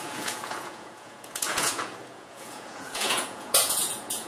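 Handling noises: a series of about six short scrapes and rustles as objects are moved about by hand, the loudest a little before the end.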